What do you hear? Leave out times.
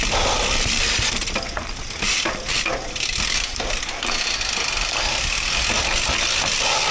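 Mountain bike riding down a rough dirt trail: tyres rolling over dirt and roots, with many short knocks and rattles from the bike over bumps and the rear hub ticking.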